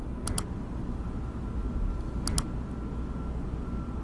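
Two faint computer mouse clicks about two seconds apart, each a quick press-and-release double tick, as items are clicked in a software menu.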